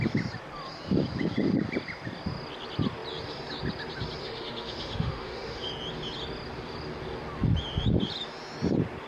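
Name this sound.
insects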